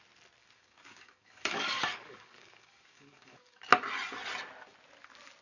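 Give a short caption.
A ladle stirring a large metal uruli full of jaggery-coated fried banana pieces (sarkara varatti), working the syrup and dry ginger powder through them.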